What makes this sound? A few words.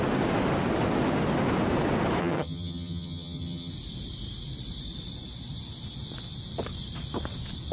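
surf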